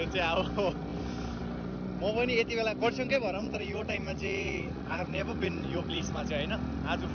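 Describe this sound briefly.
Motorcycle engine running steadily as the bike rides along a road.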